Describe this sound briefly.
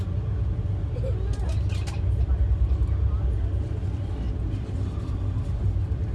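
Steady low rumble of an Amtrak passenger car riding the rails at speed, heard from inside the coach.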